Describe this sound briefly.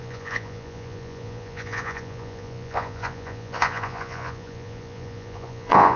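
Eggs being cracked.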